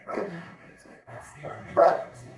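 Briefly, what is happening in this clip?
Dogs barking while playing.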